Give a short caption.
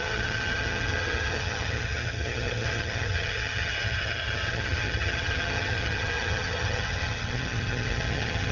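Formula Vee race car's 1200cc air-cooled Volkswagen flat-four engine, heard onboard and driven hard, its revs climbing in long rising sweeps and dropping back several times.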